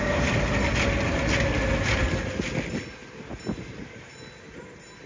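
Alpenexpress Enzian steel roller coaster train running past on its tubular track: a loud rumble with a steady whine that slowly falls in pitch. It fades away after about three seconds.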